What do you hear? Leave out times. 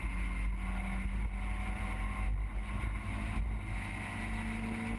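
Race car engine heard onboard at racing speed, its note climbing and stepping down repeatedly through gear changes, under a steady rush of wind over the microphone.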